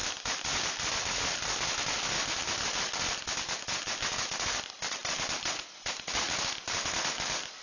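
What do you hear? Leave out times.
Ground fountain firework hissing steadily as it sprays sparks.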